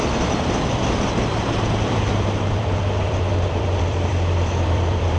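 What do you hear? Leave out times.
Kawasaki ZZR motorcycle riding at speed: wind rushing and buffeting over the camera microphone, with the engine's steady hum underneath.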